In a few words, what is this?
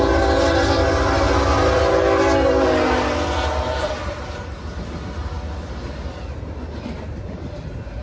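train horn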